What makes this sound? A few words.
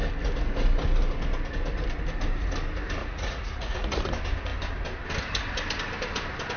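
car engine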